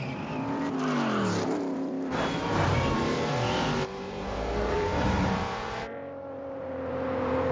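Film chase sound mix of a classic Plymouth V8 muscle car and a Maserati sports sedan revving hard and sweeping past, the engine pitch rising and falling again and again. The sound changes abruptly about two and a half, four and six seconds in, where the shot changes.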